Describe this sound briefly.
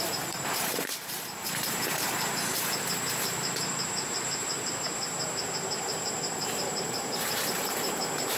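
Forest insects chirring steadily: a constant high whine with a fast, even pulsing note beneath it. Scattered light clicks and rustles come through.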